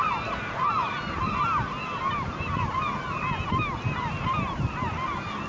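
A large flock of gulls feeding over a herring run, calling all at once: many short, overlapping calls with no break, over a low steady rumble.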